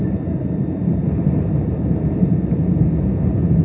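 Steady low rumble of a c2c electric passenger train running along the track, heard from inside the carriage.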